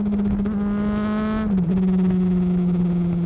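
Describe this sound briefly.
Motorcycle engine accelerating hard, its pitch rising steadily.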